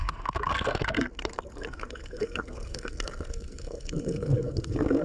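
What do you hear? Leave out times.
Water gurgling and sloshing around a camera held underwater, muffled.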